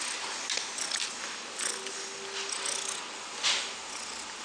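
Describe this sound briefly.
Soft rustling with a few light clicks and taps as a kitten bats at a feather teaser wand inside a wire pen.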